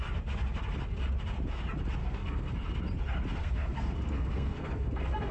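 Off-road vehicle driving along a rough forest dirt track: a steady low engine rumble with the body rattling and knocking over the bumps.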